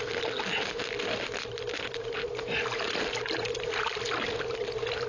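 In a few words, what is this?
water splashing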